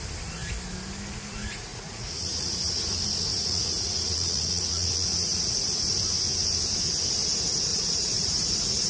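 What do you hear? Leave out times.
A chorus of insects buzzing steadily at a high pitch.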